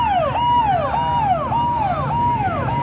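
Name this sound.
siren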